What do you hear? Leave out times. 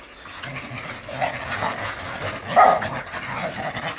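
Several Jindo dogs play-fighting, growling and panting in irregular rough bursts, with a few sharper, louder cries.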